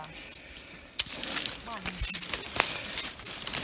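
Footsteps and handling in dry leaf litter and twigs, rustling and crackling, with a sharp twig snap about a second in.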